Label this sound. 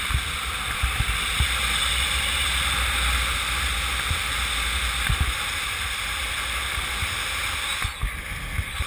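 wind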